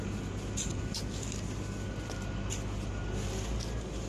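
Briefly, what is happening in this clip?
A heavy vehicle's engine running steadily at low revs, a constant low hum.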